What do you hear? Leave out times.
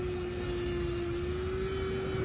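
Handheld rotary tool running a felt polishing wheel against the steel frame of a TT-30 pistol.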